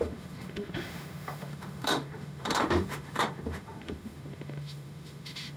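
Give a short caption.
Knocks and clicks as a new spin-on diesel fine fuel filter is worked into its awkward mounting on the engine.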